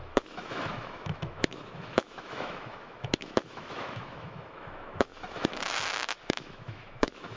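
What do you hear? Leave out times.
A 19-shot, 30 mm consumer fireworks battery (cake) firing in sequence.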